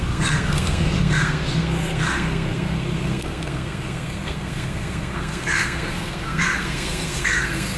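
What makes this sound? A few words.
animal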